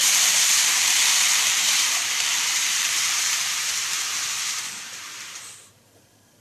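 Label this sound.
hiss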